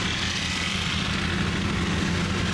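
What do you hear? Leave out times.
Auto-rickshaw engine running steadily with an even low drone, heard from inside the cab with a constant hiss over it.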